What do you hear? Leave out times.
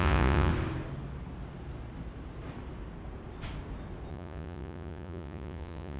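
Street traffic ambience.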